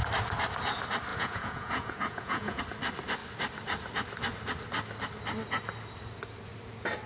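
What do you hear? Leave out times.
Honeybees buzzing over an open hive.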